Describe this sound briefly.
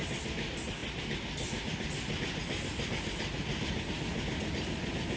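Freight train of tarpaulin-covered BOXN wagons running past close by: a steady loud rumble of wheels on rail with many sharp clicks and clatters.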